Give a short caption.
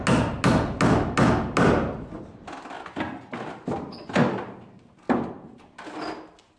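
Hammer driving nails into wooden boards.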